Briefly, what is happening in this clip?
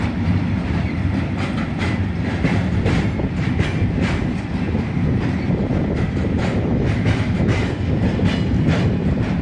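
Freight train of steel-coil flat wagons and open wagons rolling past, a steady rumble with a continuous clatter of wheels clacking over rail joints.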